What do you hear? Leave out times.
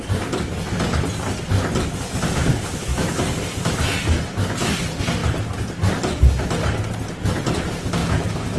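Automatic cartoning machine running: a steady, dense clatter of mechanism and cardboard cartons, with short hissing swells now and then.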